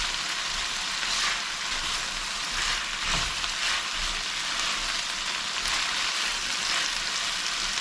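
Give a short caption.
Salt fish and chopped vegetables frying in olive oil in an enamelled cast-iron pan: a steady sizzle, with the soft scrape of a silicone spatula stirring now and then.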